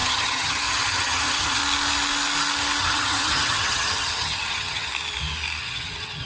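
A cheap generic electric angle grinder runs with no load, a steady motor whine. It is switched off about four seconds in and winds down, the pitch falling away. The grinder spins freely but has lost its power for cutting metal.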